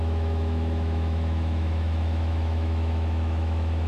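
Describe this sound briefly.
Cessna 172's piston engine and propeller running steadily in flight, heard from inside the cabin as a loud, even low hum with steady overtones.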